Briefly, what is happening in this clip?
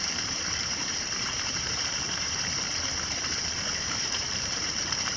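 Steady morning countryside ambience: a trickle of running water under a continuous high-pitched drone, with faint chirps here and there.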